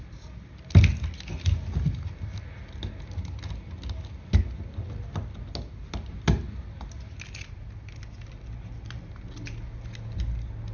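Light, scattered clicks and taps of plastic robot-arm parts being handled as a small servo is pushed into the arm's frame, the loudest knock about a second in.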